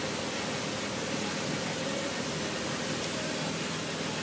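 Steady rushing noise of wind and the churning wake behind a motorboat under way, with the boat's engine running faintly underneath.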